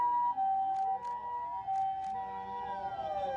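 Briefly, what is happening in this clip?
Several emergency-vehicle sirens sound at once. A Japanese ambulance's two-tone hi-lo siren alternates steadily, overlaid by wailing sirens that sweep up and down.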